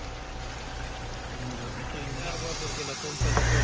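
Garden waterfall on its first pump test: water running down a plastic-lined channel and splashing into the pump basin, a steady rushing trickle. About three seconds in, a low rumble joins it.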